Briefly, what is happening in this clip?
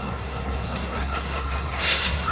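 Javan mynas calling near the lime-stick trap.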